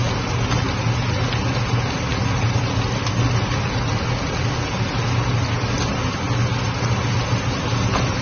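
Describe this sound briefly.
Crabs frying in a pan with tomato and onion, sizzling steadily with a few small pops, over a steady low hum.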